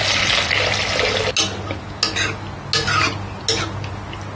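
Water pouring into a non-stick kadai of raw papaya slices, stopping about one and a half seconds in, then a steel spoon stirring the pan and clinking against it five or six times.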